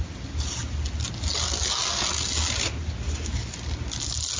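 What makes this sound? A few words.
nail scratching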